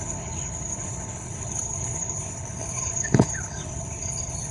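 Steady high-pitched insect drone, with a single sharp click about three and a half seconds in.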